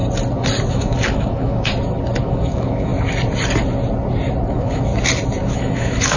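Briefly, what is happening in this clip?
Yarn and a plastic weaving needle rubbing and scraping against a cardboard loom as hands weave.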